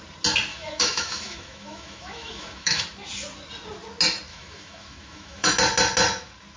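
A metal spoon stirring food in a stainless steel pot, scraping and clinking against the pot's sides, over a faint sizzle of shrimp, fish and bell peppers frying in butter. Near the end comes a quick run of about five clinks.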